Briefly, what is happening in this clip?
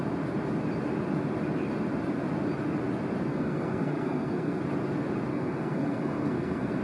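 Steady hum inside a passenger train carriage standing at a platform.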